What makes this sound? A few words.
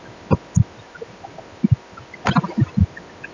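click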